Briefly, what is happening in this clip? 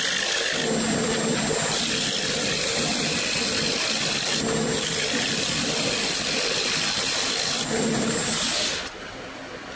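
Wood lathe turning a silver maple blank: a steady motor hum under the loud hiss of a turning tool cutting the spinning wood.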